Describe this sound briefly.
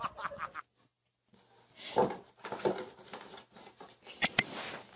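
A cat scuffling with a cardboard tissue box.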